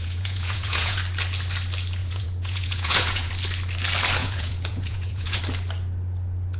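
Clear plastic wrapping torn and crumpled off a trading card box and pack, crinkling with a few sharper tears, stopping about six seconds in.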